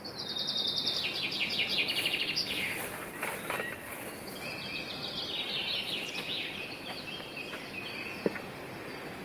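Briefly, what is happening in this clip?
Woodland songbirds singing over a steady background hiss.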